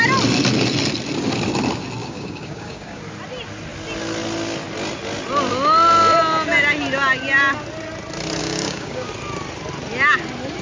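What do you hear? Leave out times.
High, gliding children's voices and squeals.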